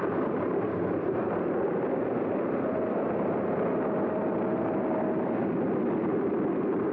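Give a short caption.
Propeller biplane's piston engine running steadily at high power: a loud, dense drone with a faint steady hum under it.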